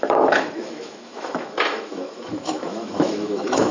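Hand-loading clatter of a model cannon: a sharp metal-and-wood knock shortly after the start, with a brief rattle after it, then a few lighter clicks and knocks as the rod is worked in the barrel.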